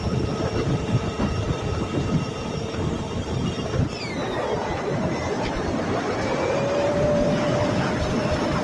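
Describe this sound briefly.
Onboard sound of a stock Kyosho Fazer Mk2 electric RC car running fast on asphalt: a steady motor and gear whine over a loud rush of tyre and wind noise.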